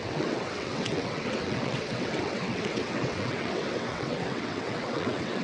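Steady rush of water pouring over a low dam spillway, with a light click about half a second in.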